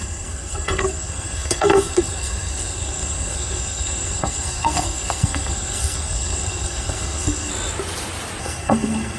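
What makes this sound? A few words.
bamboo knocking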